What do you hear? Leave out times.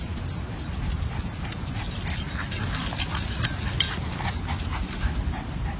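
Dog tags on a Boston Terrier puppy's collar jingling as she runs back across the grass.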